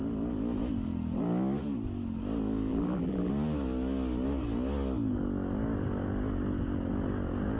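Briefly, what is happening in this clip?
Dirt bike engine under way on a trail, revving up and down over and over as the throttle is opened and closed.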